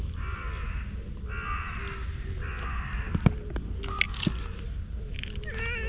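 A crow caws three times, about a second apart, with two sharp knocks after the third caw. Near the end the cat gives a short meow.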